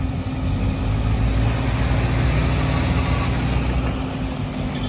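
Diesel engine of a JCB backhoe loader running steadily with a low drone.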